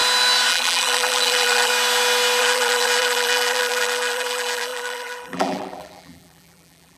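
Trim router with a spiral bit running at full speed, a steady high whine, as it routes a hinge mortise into the edge of a walnut door frame. It is switched off about five seconds in and goes quiet.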